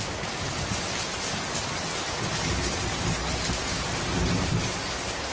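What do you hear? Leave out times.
Heavy rain pouring steadily in a downpour, with low rumbles of thunder coming and going several times.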